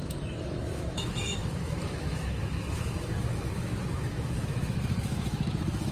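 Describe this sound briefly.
Steady low rumble of street traffic.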